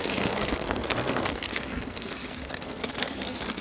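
A plastic snack bag of popcorn being tipped out and shaken: the bag crinkling over a dense, steady spatter of many small clicks as the popcorn pours out.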